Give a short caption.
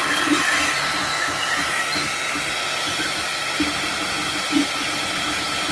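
Sooway SW200 3D printer powered up and idling, its cooling fans giving a steady hum and hiss with a faint steady whine.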